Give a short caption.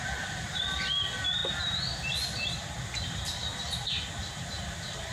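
Small birds chirping in quick clusters of short, high notes, over a steady low hum.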